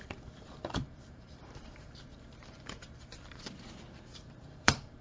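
Trading cards being flipped and shuffled by gloved hands: soft paper flicks and rustles, with a sharp card tap about five seconds in, the loudest sound.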